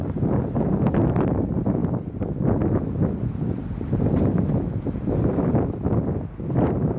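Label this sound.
wind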